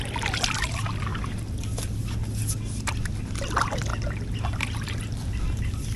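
A stand-up paddle dipping and pulling through calm water, with trickling and dripping from the blade between strokes, over a steady low rumble.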